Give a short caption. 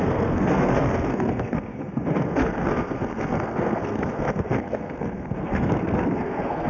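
Wind buffeting a camera's microphone during a fast downhill ski run, with skis scraping and chattering over packed snow; the loud rumble surges and dips throughout, with many short crackles.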